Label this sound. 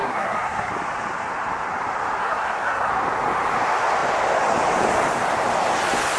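ambient noise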